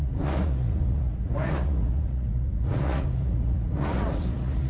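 Ford 5.0 V8 (302) in a Fox-body Mustang running, blipped about five times; each rev rises and falls back to idle. Heard from inside the cabin.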